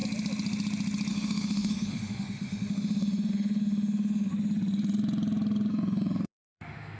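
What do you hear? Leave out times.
Vehicle engine idling close by, loud and steady with a fast low pulse.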